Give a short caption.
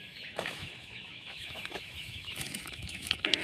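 Loose crushed stone being stepped on and shifted: scattered sharp clicks and scrapes of rock on rock over a steady high hiss.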